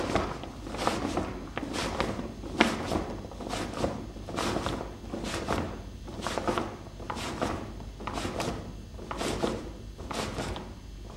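Steady walking footsteps, about one a second, with fabric brushing close against the microphone.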